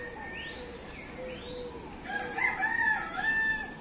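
A rooster crowing once, a pitched multi-part call lasting just under two seconds in the second half.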